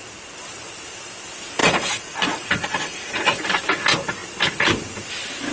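Low steady hiss, then from about two seconds in a run of irregular sharp clicks and knocks, the loudest a little past the middle.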